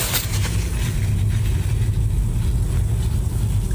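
Steady low rumble of a car driving along, engine and road noise heard from inside the cabin.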